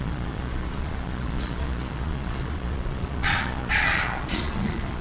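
Workshop background noise: a steady low rumble, with several short, harsh noises between about three and four and a half seconds in.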